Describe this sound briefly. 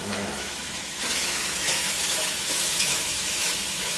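Ham sizzling and frying in a hot pan as its fat renders out.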